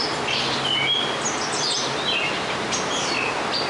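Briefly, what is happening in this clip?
Many small songbirds chirping and twittering continually over outdoor background noise.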